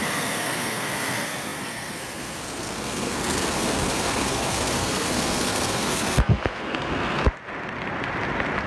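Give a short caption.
Steady rushing noise of a fast, muddy flash-flood torrent.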